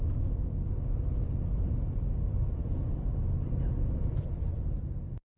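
Steady low rumble of a vehicle driving on the road. It cuts out abruptly near the end, and after a brief gap a quieter rumble carries on.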